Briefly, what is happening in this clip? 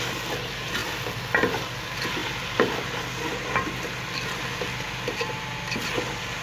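Thick apple jam sizzling in a metal pot while a spoon stirs and scrapes through it, with short sharp knocks of the spoon against the pot repeating irregularly. The water has cooked off, and the jam is stirred constantly on high heat to keep it from catching on the bottom.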